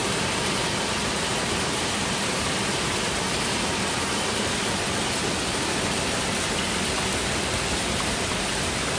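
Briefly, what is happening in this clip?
Heavy downpour of rain mixed with hail pelting a street and a concrete rooftop ledge: a steady, dense hiss without a break.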